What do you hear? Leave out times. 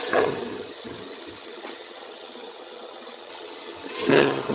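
Potato and cauliflower pieces frying in oil and masala in a kadai.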